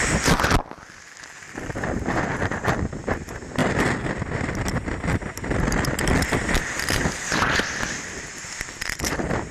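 Hurricane wind blowing hard across the microphone, with storm-surge waves crashing and washing over a concrete seawall. The noise drops sharply about half a second in and comes back about a second later.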